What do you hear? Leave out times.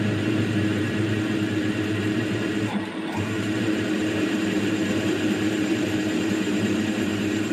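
Milling machine's spindle running while a freshly reground 8 mm drill with a four-facet grind cuts into free-cutting mild steel, a steady machine hum under a rough cutting noise; the drill cuts well.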